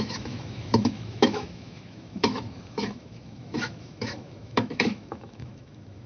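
Metal spatula scraping and knocking against a steel wok while stir-frying glass noodles with shrimp and vegetables, about two strokes a second, over the sizzle of the food in the hot pan. The strokes stop about five seconds in.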